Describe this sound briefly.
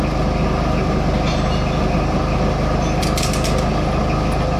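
Steady hum of workshop machinery running.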